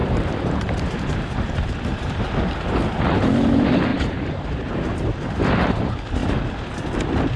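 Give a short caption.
Enduro motorcycle ridden along a rocky trail: the engine runs under changing throttle amid rough road noise and scattered knocks from the bike over stones.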